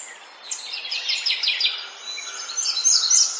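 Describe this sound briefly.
Birdsong: a dense chorus of small birds chirping and trilling, with a long rapid trill.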